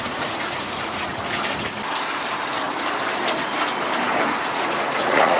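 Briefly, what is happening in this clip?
Jet noise from a MiG-17F fighter flying overhead.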